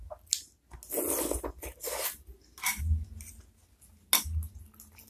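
Close-up eating sounds of a mouthful of beef meatball soup being chewed, with a sharp click of a metal spoon against the ceramic bowl a little past four seconds in.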